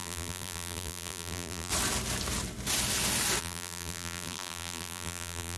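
Thin clear plastic packaging bag crinkling and rustling as it is squeezed and opened by hand, with one sharper crackle nearly four and a half seconds in.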